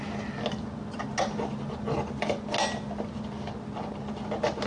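Papercraft pieces being handled as paper tabs are pushed into slots: scattered light clicks and taps of paper, the sharpest about three seconds in.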